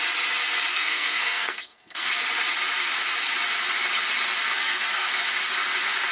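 Bathtub faucet running, a steady stream of water pouring from the spout into a filling tub. The sound breaks off briefly about two seconds in, then carries on unchanged.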